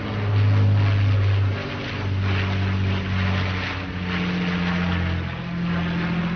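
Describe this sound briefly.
Avro Lancaster's four Rolls-Royce Merlin V12 piston engines in a low flypast.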